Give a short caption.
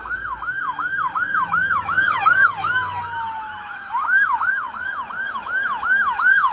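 Several police cruiser sirens sounding together as a convoy passes, overlapping fast yelp chirps with slower rising and falling wails. A harsh, buzzing horn blast.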